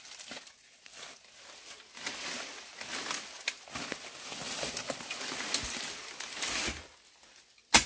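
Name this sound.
knocks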